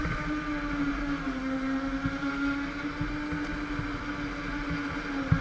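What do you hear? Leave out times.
Go-kart running laps, heard from a camera mounted on the kart: a steady drive hum whose pitch dips briefly several times.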